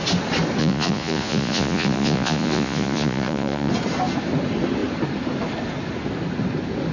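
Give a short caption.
German class 44 steam locomotives rolling past close by, with a heavy rumble, a hiss of steam and a quick run of sharp clicks as the wheels cross the rail joints.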